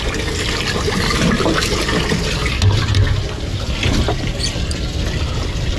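Water running and trickling into a boat's live well, with a few sharp knocks, the loudest a low thump about two and a half seconds in.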